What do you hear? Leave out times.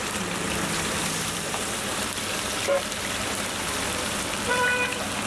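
Battered chicken pakodi pieces deep-frying in a large kadai of hot oil: a steady crackling sizzle.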